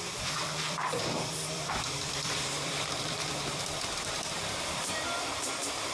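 Wire frying basket clinking and scraping against the pot as boiled boilies are lifted out of the frothing water, with the loudest scrape about half a second in. Under it runs a steady hum that stops about four and a half seconds in.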